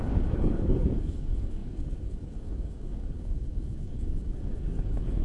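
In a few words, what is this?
wind noise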